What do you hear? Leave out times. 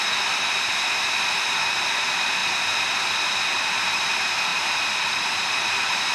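F-35B's F135 jet engine running at idle on the ground: a steady, loud whine of several held high tones over a rush of noise.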